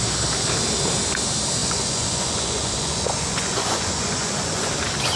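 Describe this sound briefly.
Outdoor summer ambience: a steady high insect buzz.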